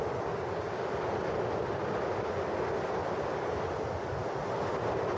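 Small sea waves breaking and washing up a sandy beach in a steady rush of surf, swelling a little louder about four and a half seconds in.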